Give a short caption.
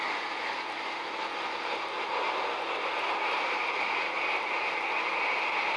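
Played-back sound of a passing train.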